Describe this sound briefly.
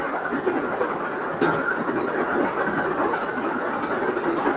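Steady background noise, with a few faint clicks scattered through it.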